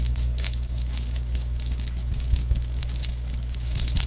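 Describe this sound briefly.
Small metal-and-bead trinkets jingling and clicking close against a microphone in dense, crisp bursts.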